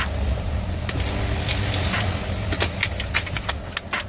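A series of short, sharp plastic clicks and taps as gloved hands handle a Samsung Galaxy A14 5G and press its back panel down, the clips snapping into place; the loudest click comes a little past halfway. A steady low hum runs underneath.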